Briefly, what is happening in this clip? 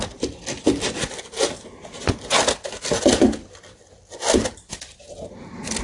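Small whisk broom brushing leftover flour out of a homemade grist mill's wooden housing and around its grindstone: bristles scratching over wood and stone in short, irregular strokes.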